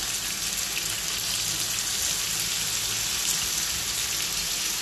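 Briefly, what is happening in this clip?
Chicken pieces sizzling steadily in hot oil in a wok over a gas flame.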